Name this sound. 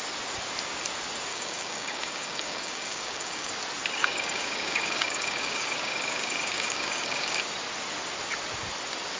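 insect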